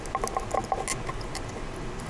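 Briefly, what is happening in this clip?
Hex driver turning socket-head M3 screws into a 3D-printed plastic housing: a run of small sharp clicks and scratchy ticks of metal on metal and plastic.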